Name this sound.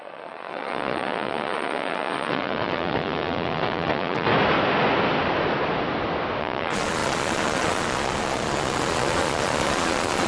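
noise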